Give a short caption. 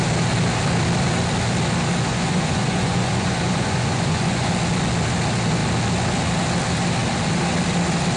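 Steady drone of a light aircraft's piston engine and propeller heard from inside the cabin, loud and unchanging.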